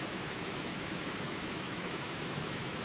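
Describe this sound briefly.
Steady insect chorus, a continuous high-pitched drone over an even background hiss, unchanging throughout.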